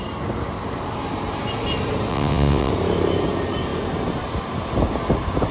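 Steady engine and road noise heard from the back of a moving motor scooter in light city traffic, with wind rushing over the microphone. There is a brief low hum about two and a half seconds in, and a few low thumps near the end.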